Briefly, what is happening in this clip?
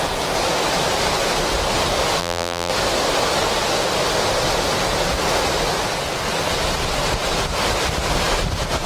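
Hurricane wind with driving rain: a steady, loud rush of noise.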